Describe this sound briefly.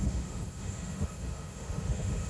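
Steady low rumble of jet aircraft on an airport apron, with faint steady whining tones above it.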